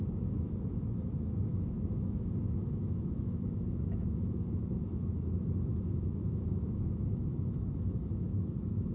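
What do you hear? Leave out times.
Inside the cabin of an Airbus A320-family airliner at takeoff power.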